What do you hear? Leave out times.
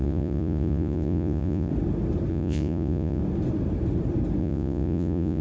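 Steady cabin noise of a Boeing 737-700 in flight: the drone of its CFM56 engines and the rush of airflow, heard inside the cabin by the window.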